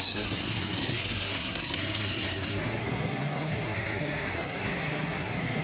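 Street traffic noise: motor vehicle engines running steadily.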